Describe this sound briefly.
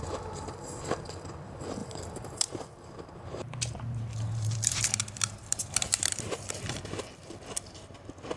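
Close-miked biting and crunching of crushed and powdery molded ice, chewed in big bites: a stream of crisp, crackling crunches.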